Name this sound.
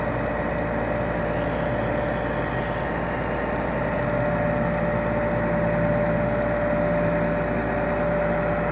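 diesel engine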